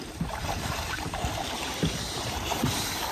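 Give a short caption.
Wind rumbling on the microphone in an open field.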